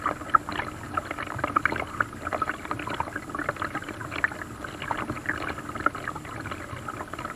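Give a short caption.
Water splashing and dripping around a paddle and a small paddled boat on a lake, many small irregular splashes.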